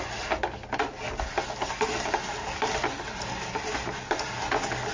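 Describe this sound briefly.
Hand-cranked vegetable spiralizer slicing cucumber and carrot into ribbons: a scratchy, crackling crunch with many small clicks from the crank and blades.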